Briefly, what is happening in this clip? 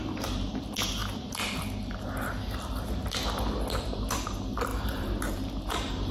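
Close-up eating sounds: chewing fried chicken and picking at its crispy coating, with scattered sharp clicks and crackles.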